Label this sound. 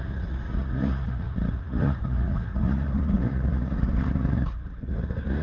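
dirt bike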